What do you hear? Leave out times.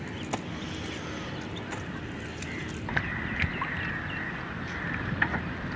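Wet fishing net being hauled by hand over the side of a small wooden canoe, with water lapping and dripping off the mesh.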